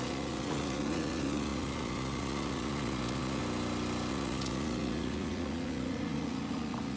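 A small engine or motor running steadily at a constant speed: an even drone that holds one pitch throughout.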